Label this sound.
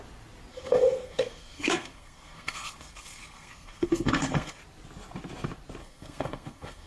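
water pouring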